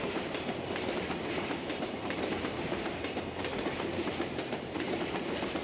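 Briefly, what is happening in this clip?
Long freight train of loaded container wagons rolling past, wheels clattering steadily over the rail joints.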